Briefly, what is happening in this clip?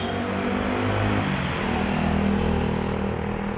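Street traffic noise: a steady rush of road noise with the low hum of motor vehicles.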